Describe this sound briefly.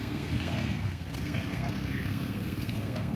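Outdoor ambience: a steady low rumble under faint, distant voices.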